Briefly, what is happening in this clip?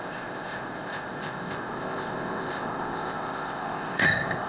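Silicone pastry brush dabbing and stroking beaten egg onto a strip of puff pastry, a faint run of soft taps and brushing.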